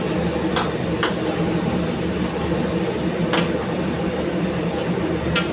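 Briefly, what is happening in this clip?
A metal ladle scrapes and knocks against a steel wok as a chicken curry is stirred: scattered clinks.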